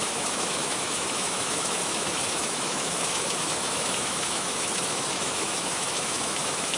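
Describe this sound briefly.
Heavy rain falling steadily: a dense, even hiss, strongest in the high range, with faint scattered drop ticks.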